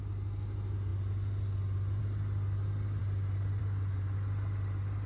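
2006 Ford Mustang GT's 4.6-litre V8 idling with a steady low hum.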